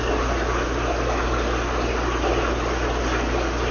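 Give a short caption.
Steady running and splashing water of a fish room's aquarium tanks, with a low steady hum underneath.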